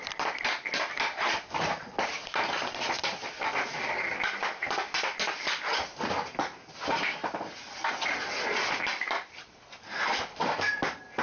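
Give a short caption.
Hockey sticks clacking against a roller hockey puck and the floor in quick, irregular taps, with the puck sliding and rattling between strikes.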